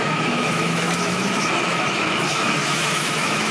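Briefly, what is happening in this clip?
Egg frying in a steel wok over a gas burner: a steady hiss with a faint high whistle, broken by clinks and scrapes of a metal spatula against the wok.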